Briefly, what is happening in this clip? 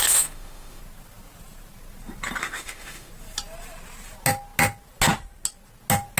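Hammer knocking on the metal end cover of an air-cooler fan motor to loosen it from the motor body. The knocks are sharp and metallic, some ringing briefly.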